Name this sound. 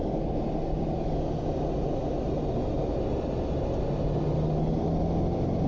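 car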